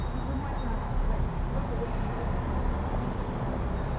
Place de Paris, Vaise - Lyon 9e, France - Cloche de lAnnonciation Lyon Vaise
Volée de cloche de l'église de l'Annociation, Vaise, Lyon 9e arrondissement
5 February 2018, 10:38